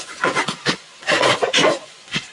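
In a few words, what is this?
bamboo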